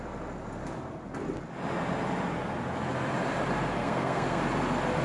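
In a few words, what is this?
tractor engine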